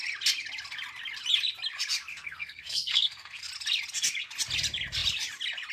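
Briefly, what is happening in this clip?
A flock of budgerigars chattering and chirping continuously, many voices overlapping.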